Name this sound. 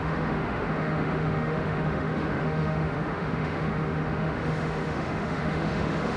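jet engine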